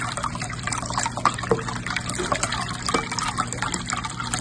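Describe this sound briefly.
Water trickling in a ceramic pet water fountain over a steady low pump hum, while a cat laps water from it.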